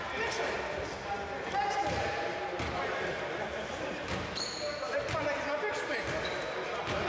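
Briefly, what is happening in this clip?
Basketball being dribbled on a wooden indoor court, a run of repeated thuds, with voices carrying through a large, echoing hall.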